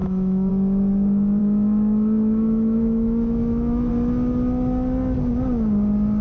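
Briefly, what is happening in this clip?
Honda S2000's inline-four engine pulling hard under acceleration on track, heard from inside the cabin.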